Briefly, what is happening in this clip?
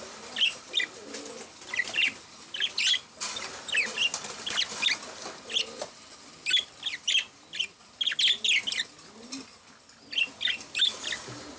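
Budgerigars chattering and warbling in a dense, continuous run of short chirps and clicks, the chatter of budgie mating and breeding.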